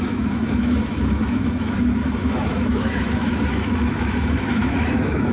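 Longbank quiet cooking blender running through a cooking program: a steady low hum with a slightly uneven rumble.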